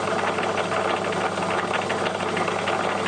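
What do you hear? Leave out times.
Scattered clicks and knocks of handling at the lathe.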